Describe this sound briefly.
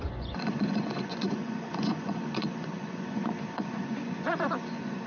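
Scattered metal clicks and taps from bolts being worked by hand through the mounting holes of a padded calf-machine frame.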